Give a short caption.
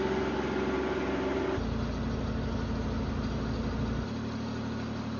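Engine of a TimberKing 2220 portable band sawmill running steadily under work. Its tone changes abruptly several times.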